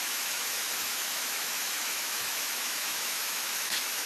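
Steady rushing of a waterfall, with one short click near the end.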